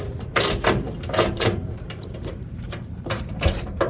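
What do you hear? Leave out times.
Ratchet wrench clicking in short, irregular runs as bolts on the blower motor mount are tightened.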